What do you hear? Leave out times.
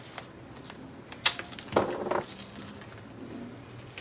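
Painter's tape pulled off the roll in two long rips, each falling in pitch, with a few short sharp snaps between as strips are torn off.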